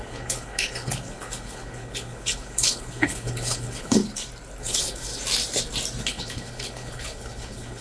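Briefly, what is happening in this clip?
Hand-eating sounds from rice and curry on metal plates: wet squishes of fingers mixing rice and gravy, small clicks of fingers against the plates, and mouth sounds of chewing, with a few louder brief smacks, over a steady low hum.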